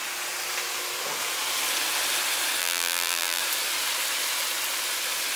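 Chicken pieces and spicy sausage frying in a skillet: a steady sizzle.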